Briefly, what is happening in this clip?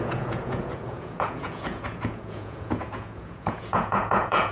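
Kitchen knife chopping a bunch of cilantro finely on a cutting board: scattered single chops.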